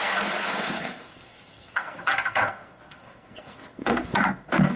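Water and rinsed aquarium gravel poured from a plastic bucket, a steady rush lasting about a second and a half, followed by a few short splashes and several sharp clunks near the end.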